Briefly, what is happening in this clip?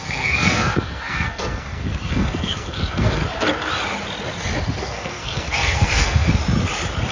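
Electric radio-controlled cars running on a dirt off-road track, their motors and tyres swelling and fading in level.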